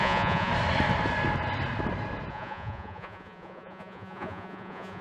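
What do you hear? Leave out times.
Airbus A320neo's CFM LEAP-1A jet engines.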